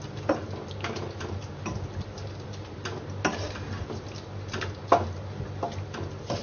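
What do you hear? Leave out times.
Wooden spoon stirring thick chicken curry masala in a pot.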